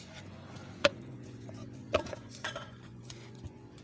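Hands slapping and kneading a lump of wet brick clay, with sharp slaps about one and two seconds in, over a steady low hum.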